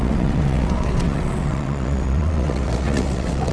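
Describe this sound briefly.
A 4x4's engine running under way, heard from inside the cab.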